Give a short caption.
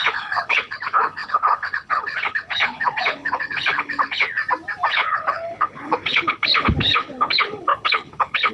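Chukar partridge calling.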